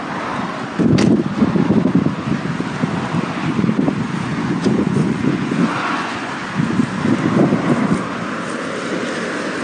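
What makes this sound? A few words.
wind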